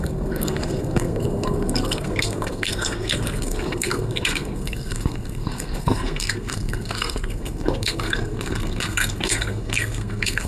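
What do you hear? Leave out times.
Close-up eating sounds of a man eating mutton curry and rice by hand.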